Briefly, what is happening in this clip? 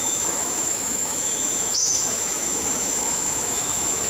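Rainforest insects making a steady high-pitched drone.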